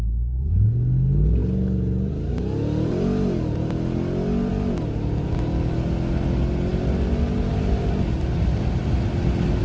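Supercharged 6.2-litre Hemi V8 of a tuned 2021 RAM TRX at full throttle from a standstill, heard inside the cab. The engine note climbs in pitch and drops back as the transmission shifts up, about three and four and a half seconds in, then keeps pulling hard.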